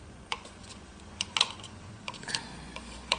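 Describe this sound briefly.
Sharp, irregular metallic clicks from a Cold Steel Recon 1 folding knife, its handle scales still off, as the newly refitted blade and back lock are worked by hand. There are about a dozen clicks.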